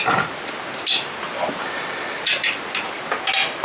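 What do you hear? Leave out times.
Sharp metallic clicks and clinks of a hook tool catching and unhooking the steel exhaust retaining springs on a Polaris ATV, coming singly and irregularly.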